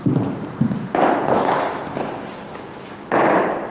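A few irregular sharp knocks and thuds, each dying away with an echo. One comes just over a second in and the loudest, sharpest one comes near the end.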